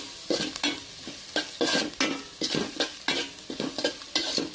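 Metal spatula scraping and knocking against an aluminium pot, in irregular strokes about twice a second, as sliced onions and green chillies are stir-fried in oil, with a steady sizzle of frying underneath.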